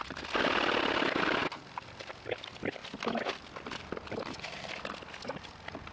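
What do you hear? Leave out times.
Cast lead 9 mm bullets being handled for shake-and-bake powder coating.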